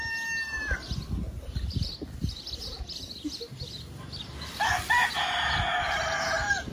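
A rooster crowing twice: the end of one crow fades about half a second in, and a second full crow starts about four and a half seconds in, its last note held for about two seconds before it drops off.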